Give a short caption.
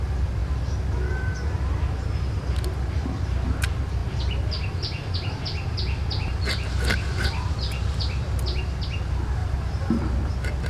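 Birds chirping.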